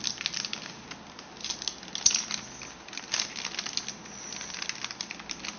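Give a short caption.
Clear plastic packaging bag crinkling and rustling in irregular bursts as it is handled and pulled open, with short pauses between.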